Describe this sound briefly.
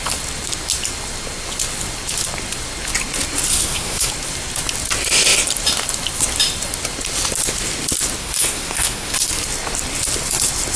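Close mouth sounds of someone eating rice and fish by hand: irregular wet chewing and sharp lip-smack clicks.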